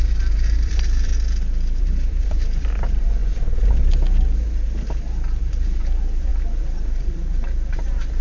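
Busy pedestrian street ambience: a steady low rumble throughout, with faint chatter of passing shoppers.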